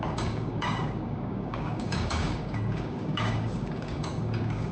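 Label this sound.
whisk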